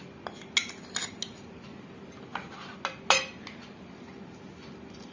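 A spoon clinking and tapping against a steel pot and a plastic spice dish as spices are spooned in: scattered light clicks, the loudest about three seconds in.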